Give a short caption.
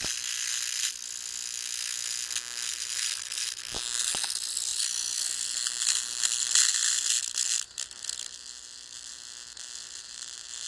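Electric bug zapper's high-voltage grid arcing through a Chinese mantis caught across the wires: a loud, rough hiss that rises and falls.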